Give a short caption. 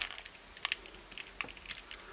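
Small clicks and rattles of a plastic Transformers Masterpiece MP-27 Ironhide figure being handled, its wheels and hinged parts folded by hand.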